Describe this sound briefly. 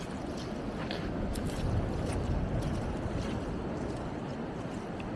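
Wind buffeting the microphone over the wash of sea surf on a beach, with a few light clicks.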